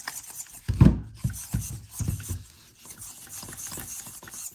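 A micro crawler's steering servo whirring and grinding in short bursts as it swings the front wheels from side to side, now powered at a 6.5 V BEC setting.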